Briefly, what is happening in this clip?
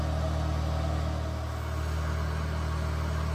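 Bee vacuum running with a steady motor hum as its hose sucks honeybees off the comb.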